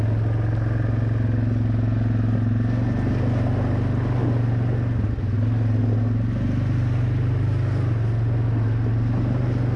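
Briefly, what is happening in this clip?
Off-road vehicle engine running steadily under light throttle on a trail.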